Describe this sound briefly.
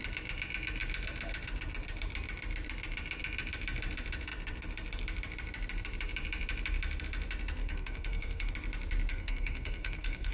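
Bicycle rear freewheel ratchet ticking rapidly while the bike coasts, the ticks slowing steadily as the bike loses speed. A low wind rumble on the microphone runs underneath, with a couple of dull bumps from the wheels on the path.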